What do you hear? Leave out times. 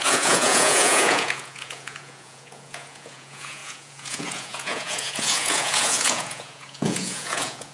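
Paper mailing envelope and plastic shrink-wrap rustling and crinkling in the hands as a parcel is opened, in irregular bursts.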